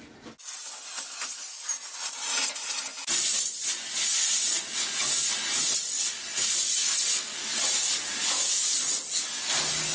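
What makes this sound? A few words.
vacuum cleaner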